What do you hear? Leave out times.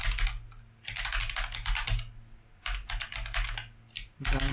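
Typing on a computer keyboard.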